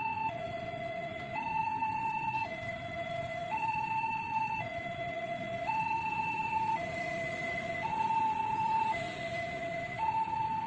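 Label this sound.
level-crossing alarm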